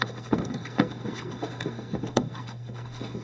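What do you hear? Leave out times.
Light rustling, scraping and small clicks of a plastic interior door trim panel and its wiring harnesses being handled.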